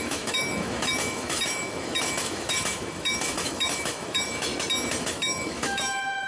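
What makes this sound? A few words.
train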